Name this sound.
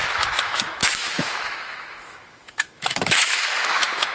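gunshot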